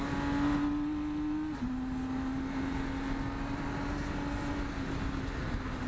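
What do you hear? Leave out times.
BMW K1600 motorcycle's inline-six engine running steadily under way, with heavy wind rush from riding at speed.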